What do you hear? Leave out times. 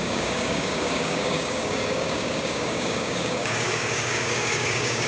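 Sawmill machinery running steadily, with an engine-like drone.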